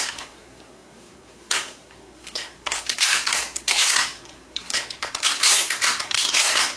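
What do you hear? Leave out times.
Dummy shotgun shells clacking as they are pulled from belt-mounted shell carriers and pushed into a shotgun's loading port during reload practice: scattered clicks.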